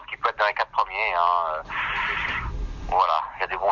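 Only speech: a man talking in French.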